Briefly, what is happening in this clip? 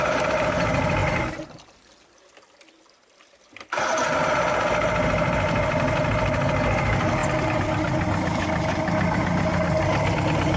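Johnson V4 two-stroke outboard motor running steadily at idle.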